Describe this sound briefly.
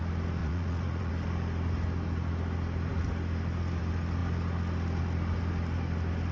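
Tractor engine running steadily while its front-mounted, belt-driven mower cuts strawberry foliage, a steady low hum under a clattering mechanical noise.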